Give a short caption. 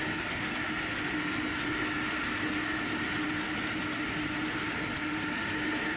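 Large belt-driven circular sawmill blade spinning and ripping through a log, a steady whining hum with a dense rasp of cutting.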